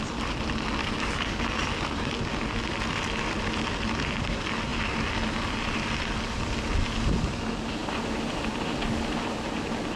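Bicycle tyres rolling steadily along the trail surface with small scattered crackles and rattles, and a brief low thump about six and a half seconds in.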